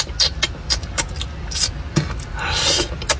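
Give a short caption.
Close-up eating sounds of a man chewing braised turbot.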